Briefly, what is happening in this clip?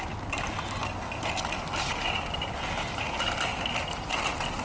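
A small child's bicycle with training wheels rolling on asphalt: irregular light clicks and rattles over a faint steady hiss.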